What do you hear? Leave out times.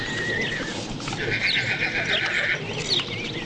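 Outdoor birdsong: many short chirps and whistles.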